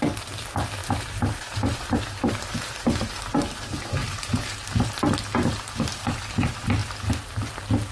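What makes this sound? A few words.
frying food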